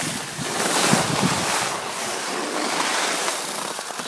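Wind rushing over a phone's microphone while moving on a ski slope, swelling and easing a few times.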